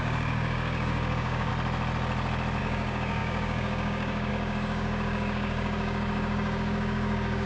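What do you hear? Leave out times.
Kubota compact tractor's diesel engine running steadily as the tractor drives along.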